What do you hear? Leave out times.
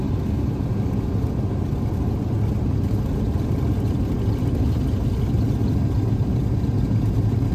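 Cessna 172's piston engine running at low taxi power, heard from inside the cockpit as the aircraft taxis, propeller turning.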